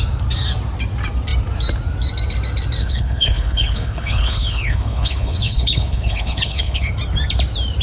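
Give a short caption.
Small birds chirping: many short, high calls overlapping one another, over a steady low rumble.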